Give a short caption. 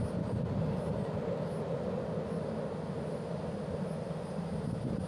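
Florida East Coast Railway intermodal freight train rolling past and away.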